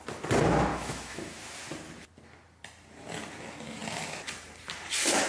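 Cardboard boxes being handled: a heavy box set down with a thud about half a second in, light scuffs and rustles of cardboard, then a scraping swish near the end as the flaps of a cardboard shipping box are pulled open.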